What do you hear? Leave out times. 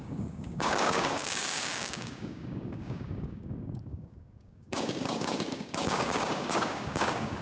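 Lesli 'Special Effects' category 2 compound firework cake firing: rapid volleys of small-calibre tube launches and shell bursts in quick succession.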